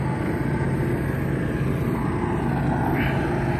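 Small longtail boat engine running steadily, an even low drone with no change in speed.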